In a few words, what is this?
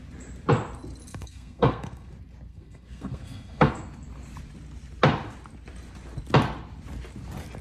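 knock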